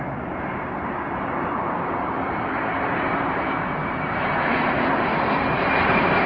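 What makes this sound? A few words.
jet airliner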